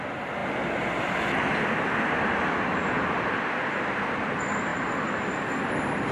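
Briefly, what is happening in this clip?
Street ambience with traffic noise, changing abruptly from shot to shot.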